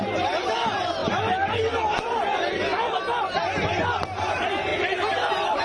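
Crowd of many people talking at once, their voices overlapping into a steady chatter. Two sharp clicks cut through it, about two seconds and four seconds in.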